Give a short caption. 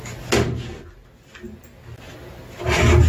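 Irwin bar clamps being released and heavy glued-up 2x4 boards lifted and set down on a wooden bench, a series of sharp wooden knocks and clatters.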